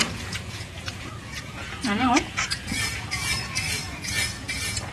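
Metal fork clinking and scraping in a steel wok of stir-fried vegetables, with a sharp clink at the start and many light clicks from about three seconds in. A short wavering call sounds about two seconds in.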